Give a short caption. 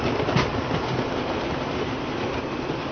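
Model railway train running on the layout track.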